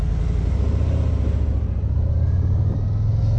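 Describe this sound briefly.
2019 Harley-Davidson Street Glide Special's Milwaukee-Eight 114 V-twin running, first at low throttle.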